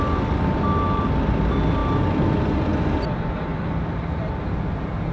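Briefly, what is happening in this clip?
Doosan forklift running steadily while working.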